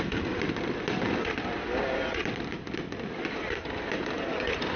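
Aerial fireworks shells bursting in rapid succession, sharp irregular bangs about three a second.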